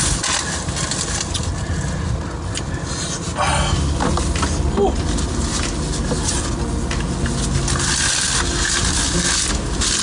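Steady low hum of a car's air conditioning running inside the cabin. A few small rustles and clicks from a paper food wrapper and chewing come around the middle.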